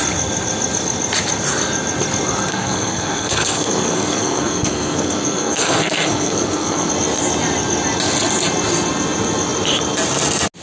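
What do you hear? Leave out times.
Crickets chirping in a steady, high, pulsing trill, with scattered short clicks and crackles over a low background hiss.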